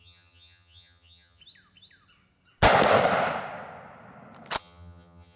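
A single 12-gauge shotgun shot from an 18.5-inch-barrel Weatherby pump gun about halfway through, with a long echo that fades over about two seconds. Before it, a bird sings a repeated series of falling notes, about three a second, and a short sharp click comes near the end.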